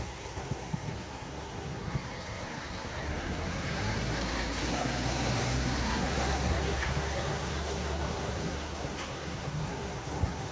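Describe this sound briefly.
A car driving through a flooded street.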